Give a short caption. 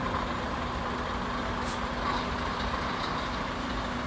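Heavy articulated truck with a refrigerated semi-trailer driving slowly up a ferry's loading ramp, its diesel engine running steadily.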